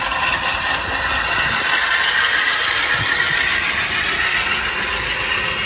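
HO-scale model freight train rolling past: a steady clatter and rattle of the articulated well cars' wheels running on the track.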